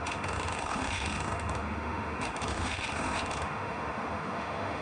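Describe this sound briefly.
Model SBB Bm 4/4 diesel locomotive running along a model railway track: a steady low hum under bursts of rapid clicking and rattling from its wheels and drive.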